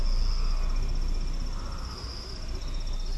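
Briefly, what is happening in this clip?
Wind on the microphone, rising and falling in slow gusts.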